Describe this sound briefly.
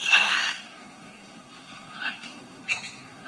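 Macaws calling: harsh squawks and shrieks in scattered bursts.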